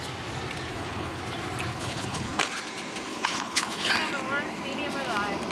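Steady low rumble of a car idling, heard from inside the cabin, with a few light clicks and a faint voice about three and a half to five seconds in.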